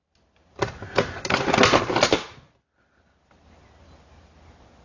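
Airsoft rifle being recocked between shots: a quick run of mechanical clicks and clacks lasting about a second and a half, starting about a second in.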